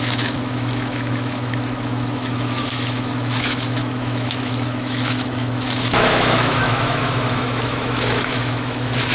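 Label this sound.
machine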